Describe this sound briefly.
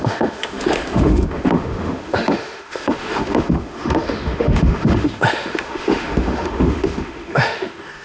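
Plastic kayak being paddled through shallow water: irregular paddle splashes mixed with frequent sharp knocks and clicks of the paddle and hull against sticks and snags.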